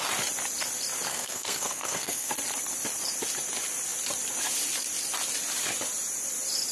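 Steady high-pitched chorus of night insects, with scattered clicks and knocks of handling close by and a louder rustle just under half a second in.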